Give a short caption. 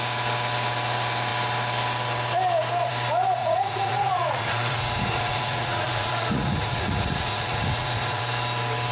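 Electric motor-driven pumps running with a steady hum, discharging liquid through steel pipes into a drum now that the flow has resumed after what seemed a blockage.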